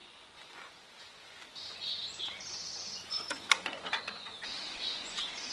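Outdoor quiet with birds chirping, and a few sharp light clicks in the middle from hand work on metal fittings.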